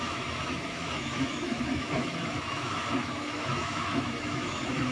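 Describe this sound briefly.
Steady background hum and hiss, with no distinct events.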